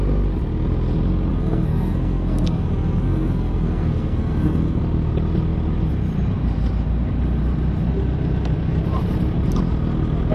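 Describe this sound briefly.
Sport motorcycle's engine running steadily at low speed under the rider.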